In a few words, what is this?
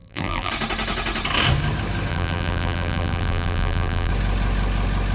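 diesel engine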